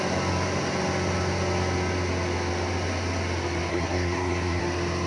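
Diesel engine of a loaded MT60 mining dump truck running steadily: an even low drone with a few steady tones above it.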